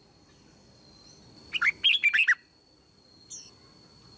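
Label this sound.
bulbul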